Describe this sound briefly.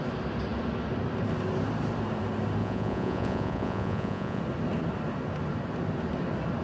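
Cabin sound of a MAN NL323F Lion's City bus moving slowly: its rear-mounted inline-six diesel engine and drivetrain running steadily, with a few faint light clicks and rattles.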